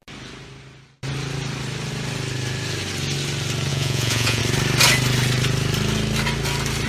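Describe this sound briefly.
A motor vehicle's engine running close by.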